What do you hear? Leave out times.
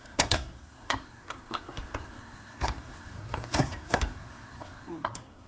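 Pressure cooker lid being put on and its weight handled: a string of sharp metallic clicks and clanks of lid, weight and pot.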